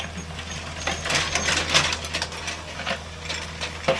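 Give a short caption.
Hydraulic excavator engine running steadily while it works, with the bucket scraping and rocks clattering and knocking irregularly throughout.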